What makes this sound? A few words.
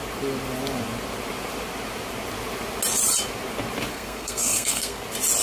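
spoon on bowl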